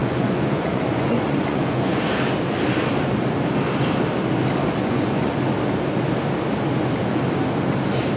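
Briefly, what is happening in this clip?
Steady room tone: an even rushing hiss in a meeting room.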